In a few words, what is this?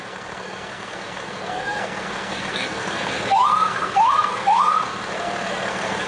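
siren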